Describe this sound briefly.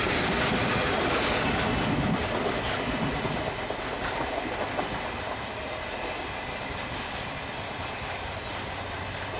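Diesel rail motor 621-721 approaching, passing close and pulling away.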